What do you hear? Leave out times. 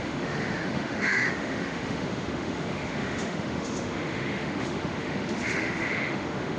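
A bird calling over and over in short calls.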